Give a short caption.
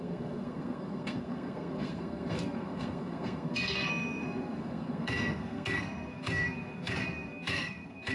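A steady low rush from the forge running.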